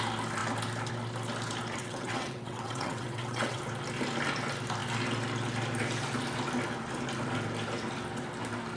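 Siphoned water pouring steadily from a clear plastic tube into a plastic bucket; it fades out near the end.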